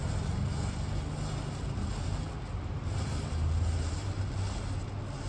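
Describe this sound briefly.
A low wind rumble on the microphone over a steady hiss, as matchstick heads burn and catch one after another along a row of matches.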